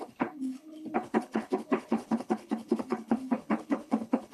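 Small wooden rolling pin knocking rhythmically on the board as dumpling wrappers are rolled out, about six knocks a second, with a brief pause about half a second in.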